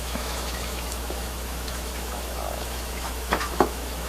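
Steady low background hum, with two light, sharp knocks near the end as kitchen utensils and dishes are handled while the stir-fried kimchi is plated.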